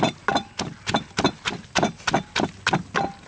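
Pestle pounding in a mortar for papaya salad: a steady run of sharp knocks, about four or five a second.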